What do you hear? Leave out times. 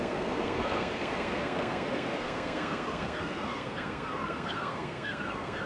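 Seabird colony calling.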